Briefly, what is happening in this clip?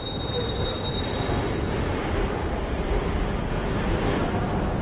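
A freight train of car-carrier wagons rolling past: a steady rumble of wheels on rail.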